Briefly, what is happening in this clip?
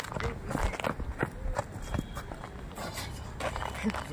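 Players' voices calling across an outdoor cricket field, with scattered sharp knocks and clicks.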